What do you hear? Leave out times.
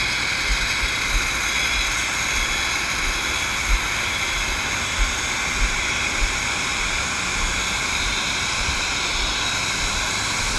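Airbus A319 jet whine during pushback: a steady hiss with several high steady tones.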